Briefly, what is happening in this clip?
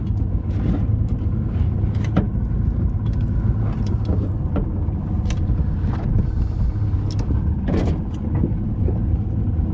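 Boat engine running steadily at low speed, a constant low hum, with scattered sharp clicks and knocks on top.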